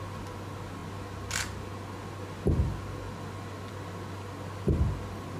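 A steady low hum with a brief hiss about one and a half seconds in, then two dull low thumps a little over two seconds apart.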